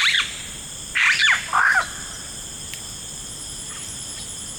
Tauary (Amazonian Rainforest) - Yellow Cacique
Some Yellow-rumped Cacique singing in the Amazonian Rainforest, close to Tauary (Tefé, Amazona, Brazil).